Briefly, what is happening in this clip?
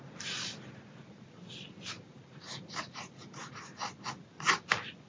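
Fine-tipped Sakura Pigma Micron pen scratching faintly on watercolour paper in many short strokes as a sketch is inked.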